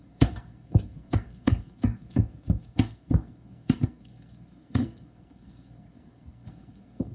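Kitchen knife chopping raw tuna into negitoro mince on a plastic cutting board: about nine quick chops at roughly three a second, two more slower ones, then three lighter taps near the end.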